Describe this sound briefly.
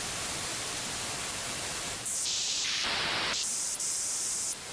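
Software-defined radio receiver's audio output hissing with static as it is retuned across L-band Inmarsat satellite signals.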